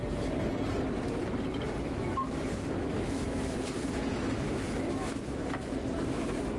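Supermarket checkout-area ambience: a steady rumble of store noise with murmuring voices, and a few short beeps from the tills.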